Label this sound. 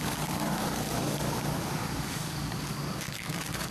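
footsteps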